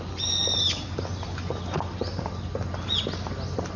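Birds chirping in the trees: one longer call about half a second in, then short scattered chirps. A single sharp click about two seconds in.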